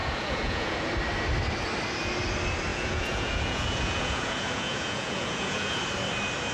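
Jet airliner's engines running at taxi power: a steady rushing noise with a high whine that slowly rises in pitch, over an uneven low rumble.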